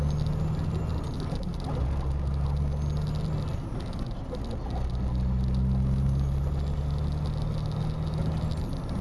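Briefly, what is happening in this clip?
A vehicle driving slowly over a rough, potholed dirt road, heard from inside the cab.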